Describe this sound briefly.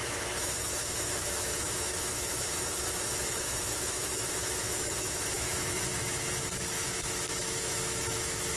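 Metal lathe running steadily with its spindle turning.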